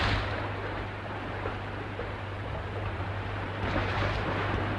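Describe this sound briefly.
Sea water washing and splashing against a submarine's side.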